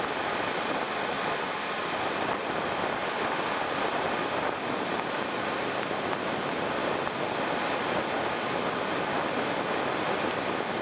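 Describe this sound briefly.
JetCat 160SE model jet turbine heard from a camera mounted on the jet, over a steady rush of airflow.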